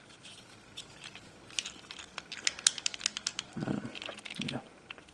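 Plastic Fidget Cube being fidgeted under a thumb: scattered small clicks and ticks that become a quick run of sharper clicks in the middle.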